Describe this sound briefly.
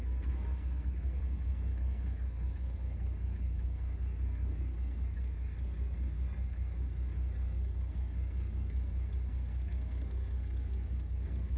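Off-road 4x4 engine and drivetrain running over a rough dirt track, heard from inside the vehicle as a loud low drone.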